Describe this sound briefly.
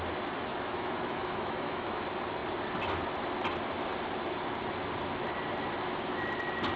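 Loud, steady machinery noise from a camshaft induction hardening machine at work: a dense, even noise with a constant hum underneath, a few clicks and several brief high whistles.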